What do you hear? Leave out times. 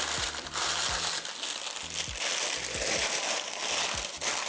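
Baking parchment crinkling and rustling in irregular crackles as it is folded and pressed around a block of puff pastry dough.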